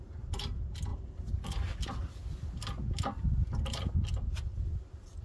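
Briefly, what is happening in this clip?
Hand-pumped hydraulic shop press being worked to press a new rear hub seal into a wheel hub.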